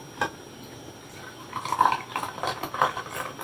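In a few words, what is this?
coffee pouring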